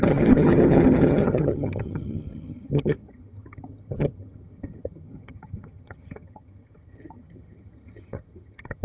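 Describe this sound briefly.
Scuba diver's exhaled breath bubbling out of the regulator, heard underwater.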